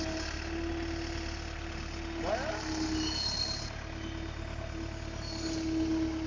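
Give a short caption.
XGMA skid steer loader's diesel engine running steadily as the loader drives and turns, with a steady tone over it that swells and fades.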